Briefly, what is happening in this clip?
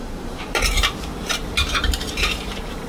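Steel spoon clinking and scraping against a steel plate and a metal saucepan as chopped lemongrass is spooned into boiling water.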